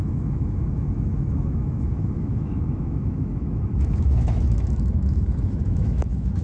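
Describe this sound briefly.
Boeing 737 MAX 8 rolling out on the runway after touchdown, heard inside the cabin over the wing: a loud, steady rumble of engines and wheels.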